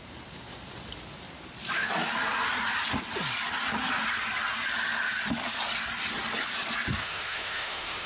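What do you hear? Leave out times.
Garden hose spray nozzle jetting water into a plastic bucket, a steady rushing splash.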